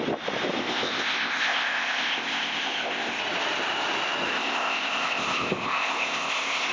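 Jet engines of a KLM Boeing 787 Dreamliner (GEnx turbofans) as the airliner rolls along the runway past the listener: a loud, steady rush with a high whine that slowly falls in pitch as it goes by.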